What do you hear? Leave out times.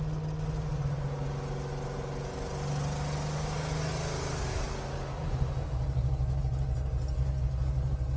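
1970 Pontiac GTO Judge's V8 engine running as the car drives, its pitch shifting up and down with speed.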